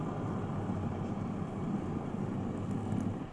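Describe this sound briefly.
Heavy snow-removal machinery engine running: a rumble that builds over the first part.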